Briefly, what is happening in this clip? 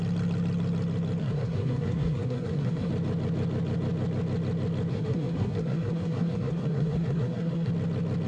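2018 Lamborghini Huracan Performante's 5.2-litre V10 idling.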